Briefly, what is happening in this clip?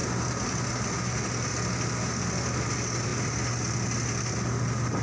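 Steady, loud drone of the floating crane's machinery running during grab-bucket coal loading, with a strong low hum.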